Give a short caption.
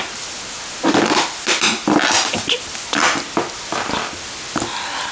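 A balloon being squeezed, rubbed and mouthed by a baby's hands.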